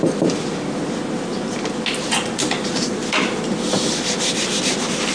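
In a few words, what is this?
whiteboard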